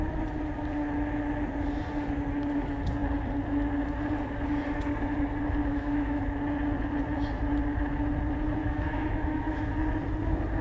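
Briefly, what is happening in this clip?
Electric bike's motor whining steadily under way.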